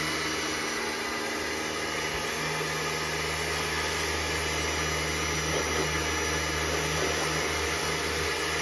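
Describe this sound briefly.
Kärcher K 2 Universal Car electric pressure washer running steadily, its motor and pump humming while the water jet hisses against the car's body.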